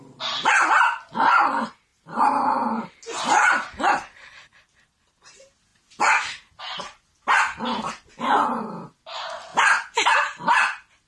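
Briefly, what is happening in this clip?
A small dog barking over and over in short, sharp barks, with growling mixed in.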